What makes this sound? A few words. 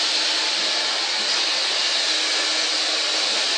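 hair dryer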